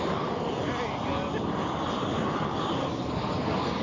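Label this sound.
propane torch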